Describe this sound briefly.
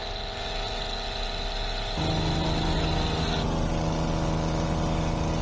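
Utva 66 light aircraft's piston engine droning steadily, heard from inside the cabin, its tone changing abruptly several times.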